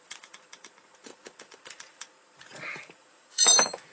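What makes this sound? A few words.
air line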